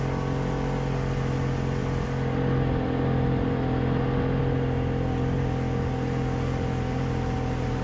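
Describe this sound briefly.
Small motorboat's engine running steadily at low cruising speed, a constant low hum.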